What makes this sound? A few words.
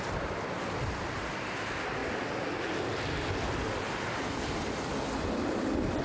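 wind, jet airliner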